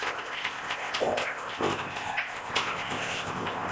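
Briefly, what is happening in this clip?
Fire truck engine running to pump water to the hoses.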